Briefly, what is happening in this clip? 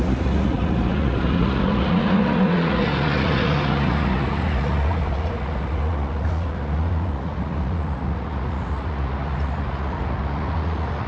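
Honda Odyssey minivan driving in city traffic, heard from its roof: a steady rush of road and wind noise over a low drone that steps up and down in pitch.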